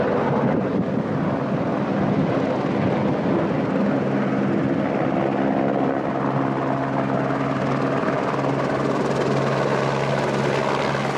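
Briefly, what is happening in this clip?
Helicopter flying overhead and passing by, its engine and rotor pitch sliding down as it goes past.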